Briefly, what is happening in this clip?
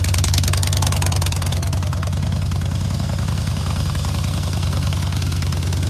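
2007 Harley-Davidson Heritage Softail's 96-cubic-inch V-twin idling steadily.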